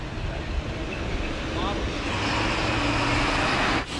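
Road traffic noise: a passing vehicle whose rushing sound grows louder toward the end, with faint voices in the background.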